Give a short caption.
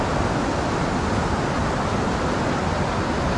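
Steady rush of creek water flowing over a riffle, close to the microphone.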